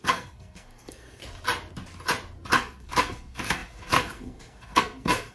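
Tweezers plucking hairs from a wig's lace hairline: a quick, irregular run of short ticks, two or three a second.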